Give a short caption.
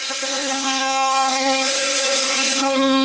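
Oscillating multi-tool cutting an outlet-box opening in a kitchen cabinet panel: a steady buzzing whine with a rough cutting noise.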